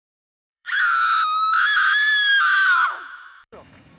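A long, high-pitched scream starting about a second in, held for about two seconds with a slight waver, then trailing off.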